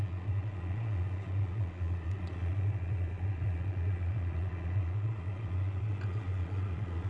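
LP gas furnace running on a call for heat, burners lit: a steady low rumble of flame and fans. A brief click near the end.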